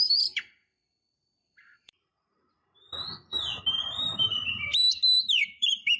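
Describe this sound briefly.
Oriental magpie-robin singing.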